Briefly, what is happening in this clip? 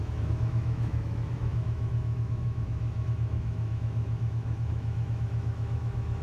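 Outboard motor driving a small cabin boat at speed, heard from inside the cabin: a steady low engine drone with water rushing along the hull.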